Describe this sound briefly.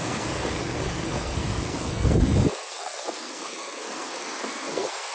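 Steady rush of a creek and small waterfall over boulders.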